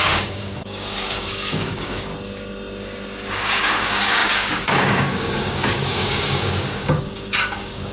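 Pitsos oven door pulled open with a loud clunk just after the start. About four and a half seconds in, a metal baking pan is set down on the wire oven rack and slid in with a scrape, followed by a few light knocks.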